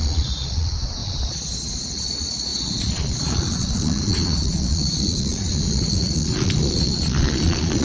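Insects trilling in a steady, high-pitched chorus.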